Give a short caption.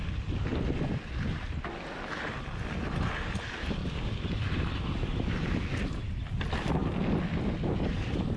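Wind buffeting the microphone of a handlebar-mounted camera on a mountain bike riding down a dirt singletrack, with tyre noise and a few small rattles from the bike.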